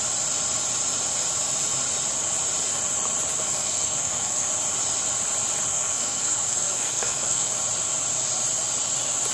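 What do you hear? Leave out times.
A steady, high-pitched chorus of insects, unbroken and even in level.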